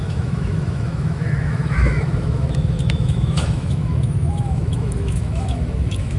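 Crows cawing, a harsh call about one and a half seconds in, with a few fainter calls after it, over a steady low rumble.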